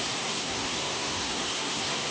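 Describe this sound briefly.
A waterfall and the rocky stream below it: a steady, unbroken rush of falling and tumbling water.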